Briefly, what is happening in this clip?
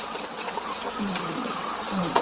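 A long metal ladle stirring thick jjajang sauce in a large metal pot.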